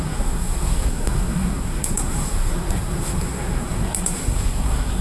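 Scattered clicks from a computer mouse and keyboard. A pair of sharp clicks comes about two seconds in and another pair about four seconds in, over a low steady hum.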